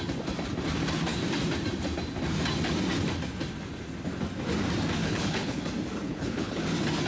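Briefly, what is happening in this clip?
Freight cars of a slow-moving train rolling past close by: open hoppers, tank cars and empty well cars.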